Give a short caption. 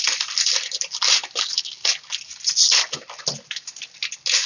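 A trading-card box's packaging being torn open and its wrapper crinkled by hand, an uneven run of tearing and crackling.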